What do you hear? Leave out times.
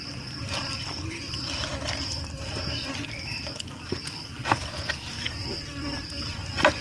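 Tortoises feeding from a tray of grated butternut and pumpkin.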